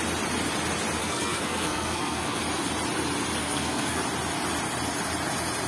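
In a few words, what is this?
thresher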